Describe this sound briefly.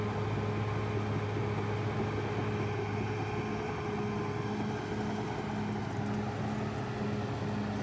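Caterpillar D6R XL crawler bulldozer's diesel engine running loud and steady while the dozer pushes brush and soil with its blade.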